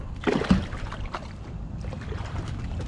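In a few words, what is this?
fish splash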